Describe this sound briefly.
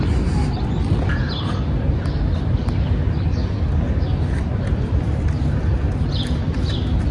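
Outdoor ambience: a steady low rumble, with a few short bird chirps now and then and faint clicks of footsteps on hard paving.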